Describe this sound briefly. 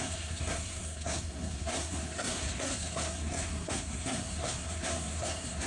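Minneapolis steam traction engine running.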